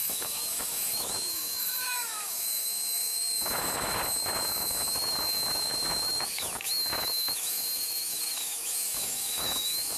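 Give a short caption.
Wire wheel grinder running against an alloy wheel rim, stripping heavily oxidized, many-layered paint: a steady high whine over a scratchy hiss.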